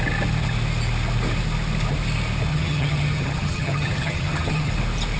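Boat's engine running steadily, a low even drone, with one brief sharp click about a quarter of half a second in.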